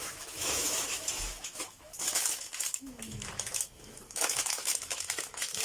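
Plastic packaging crinkling and rustling in irregular bursts as bags of sweets are handled, including a plastic bag of chewy candies.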